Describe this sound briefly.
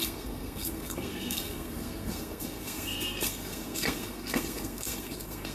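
Close-up eating sounds: chewing with the mouth closed and fingers mixing rice and omelette on a plate, over a steady low background hum. A few sharp clicks stand out.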